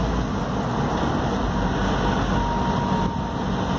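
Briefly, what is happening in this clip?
Car running along a road, heard from inside the cabin: a steady mix of engine and tyre noise with a low rumble.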